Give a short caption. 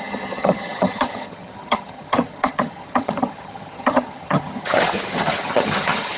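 A run of about a dozen sharp, irregular clicks and taps.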